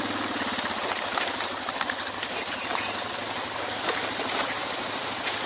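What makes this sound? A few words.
motorcycle engine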